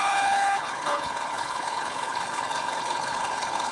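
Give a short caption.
Heljan OO gauge Class 33 model locomotive's ESU LokSound 5 DCC sound decoder playing a Class 33 Sulzer diesel engine through its on-board speaker as the model runs past.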